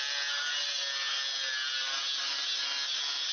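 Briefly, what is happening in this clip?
4-inch angle grinder with an abrasive disc on a backing pad grinding a flat steel bar, the motor whine over the hiss of the disc on metal.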